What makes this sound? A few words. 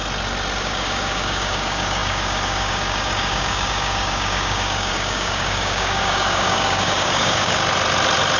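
diesel engine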